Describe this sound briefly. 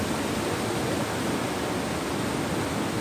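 Sea surf breaking offshore and washing up the sand: a steady, even rush of water noise with no let-up.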